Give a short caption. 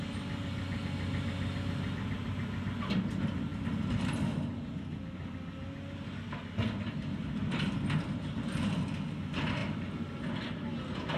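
Diesel engine of a tracked excavator running steadily, with repeated sharp metallic clanks and knocks from the steel peat wagons being handled.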